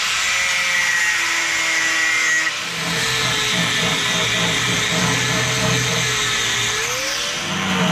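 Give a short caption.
Angle grinder with a cut-off wheel cutting through the steel tailgate hinge of a truck service bed. Its whine dips in pitch as the wheel bites and recovers between cuts.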